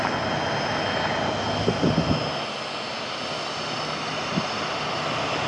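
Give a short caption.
Single-engine propeller light aircraft on landing approach.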